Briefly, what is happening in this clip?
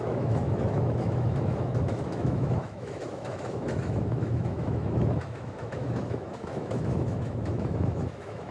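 Passenger train running along the line, heard from an open carriage doorway.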